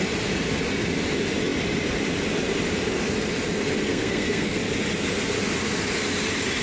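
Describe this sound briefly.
Siemens Griffin (EU160) electric locomotive and its Intercity passenger coaches passing close by as the train runs into the station.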